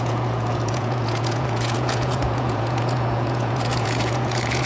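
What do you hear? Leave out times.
Pot of instant ramen boiling, a steady bubbling over a low hum.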